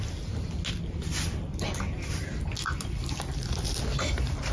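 Close-up eating sounds: biting into and chewing lettuce-leaf wraps of rice and fish curry, with a few sharp crisp clicks among the steady chewing.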